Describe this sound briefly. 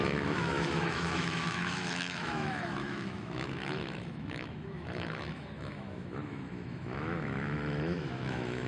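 Several motocross dirt bikes' engines running hard around the track, their pitch repeatedly rising and falling as the riders rev, accelerate and back off.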